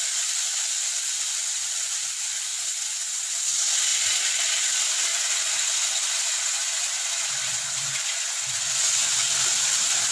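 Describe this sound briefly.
Spice paste sizzling in hot mustard oil in a metal wok as the spice-grinding water is added and stirred in with a spatula.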